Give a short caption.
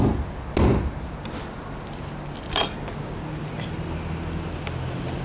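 Hatchet chopping raw mutton: six sharp chops at uneven gaps.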